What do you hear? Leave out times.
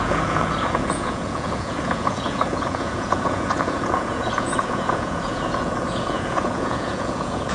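Road noise from a vehicle driving along a gravel dirt road: a steady run of engine and tyre noise with fine crackling from the gravel.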